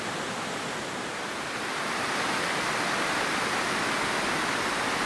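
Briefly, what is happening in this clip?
Waterfalls rushing.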